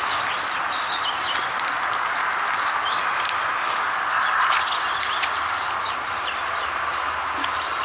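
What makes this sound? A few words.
puppy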